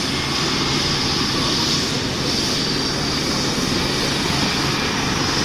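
Airbus EC135 helicopter on the ground with its twin Pratt & Whitney Canada PW206B turboshaft engines running and the main rotor turning: a steady high turbine whine over the rotor's continuous rumble.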